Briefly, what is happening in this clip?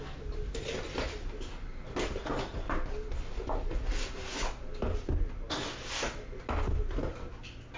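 Plastic shrink wrap crinkling and tearing as a sealed trading-card box is unwrapped and opened, with irregular handling rustles and small clicks of cardboard throughout.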